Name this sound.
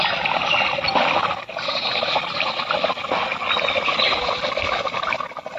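simmering curry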